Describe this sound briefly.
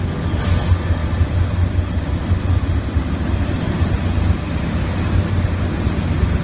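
Norfolk Southern freight train passing close by: the diesel locomotives' engines rumble and the hopper cars roll over the rails.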